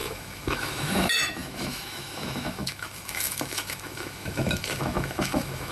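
Cutlery clinking and scraping on a plate while eating, with one sharp, loud clink about a second in and faint clicks scattered through the rest.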